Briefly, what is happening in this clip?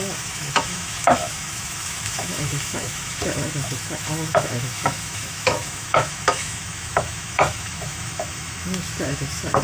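Chopped green beans sizzling faintly in oil in a frying pan while a wooden spatula stirs them, scraping and knocking against the pan.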